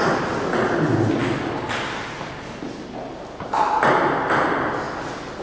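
Table tennis ball clicking off bats and the table, a handful of sharp, irregularly spaced clicks, each ringing on in the long echo of a large gym hall.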